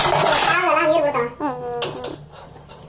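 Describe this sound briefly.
Stainless steel vessels and tumblers clattering and clinking against each other in a plastic tub as they are handled.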